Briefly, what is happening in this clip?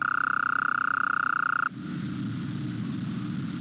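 Recorded Gulf Coast toad (Incilius nebulifer) breeding call.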